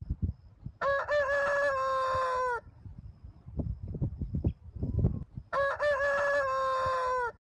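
A rooster crowing twice, each crow loud and almost two seconds long, trailing down in pitch at the end. Soft low knocks and rustling come between the crows.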